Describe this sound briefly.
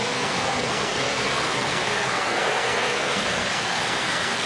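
O-gauge three-rail model trains running on the layout track: a steady rolling hiss and rumble of metal wheels on rail as a boxcar freight and a streamlined passenger train pass close by.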